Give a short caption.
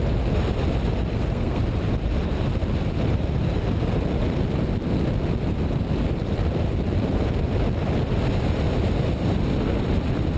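Steady, loud rush of wind over a hang glider's wing-mounted camera microphone, driven by the airflow of the glider in flight.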